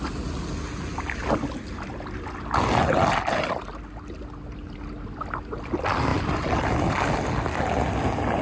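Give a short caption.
Floodwater draining into a storm drain, swirling and gurgling.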